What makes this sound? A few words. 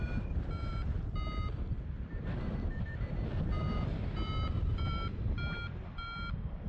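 variometer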